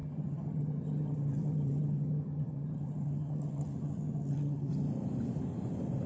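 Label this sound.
rumble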